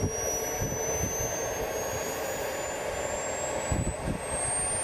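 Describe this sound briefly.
Radio-controlled model F-16 jet's engine spooling up.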